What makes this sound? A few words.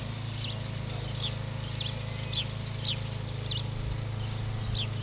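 birds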